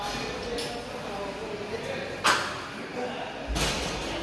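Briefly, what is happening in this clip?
Plate-loaded leg press machine clanking as the weighted sled moves, with a few sharp metal clanks.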